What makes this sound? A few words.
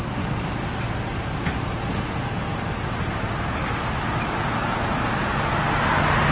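engine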